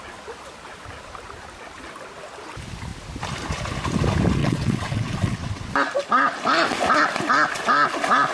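Water splashing as ducks flee through a river, then from about six seconds in, white domestic ducks quacking rapidly, about three short quacks a second.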